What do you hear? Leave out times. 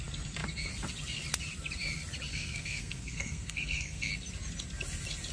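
Birds chirping now and then over a low steady hiss, with a handful of sharp clicks from squid skewers being turned and basted on a charcoal grill.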